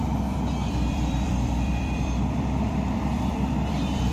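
Excavator's diesel engine running steadily under load as its arm pushes a large wooden fishing boat across the sand, a continuous low rumble.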